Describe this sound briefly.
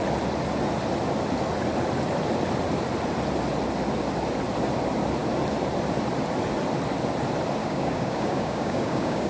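Shallow river water flowing steadily over its rocky bed, a continuous even rush with no separate sounds standing out.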